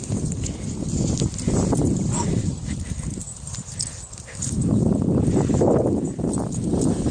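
Several dogs on leads moving about in the grass, with rustling and knocking from the phone being handled close to the microphone, in uneven bursts.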